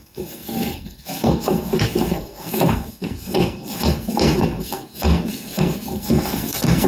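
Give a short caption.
Sheathed electrical cable being drawn up through a hole in a wall, rubbing and knocking irregularly against the edges of the opening as it is pulled.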